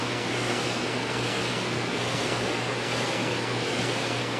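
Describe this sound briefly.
Kayak ergometer's flywheel whirring steadily under continuous paddling, the whoosh swelling in a regular rhythm with each paddle stroke over a low steady hum.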